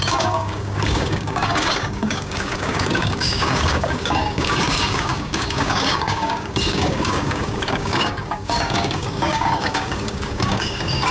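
Glass bottles and aluminium cans clinking and knocking together as they are picked out of a full tote and fed one after another into a TOMRA reverse vending machine, with the machine's mechanism running.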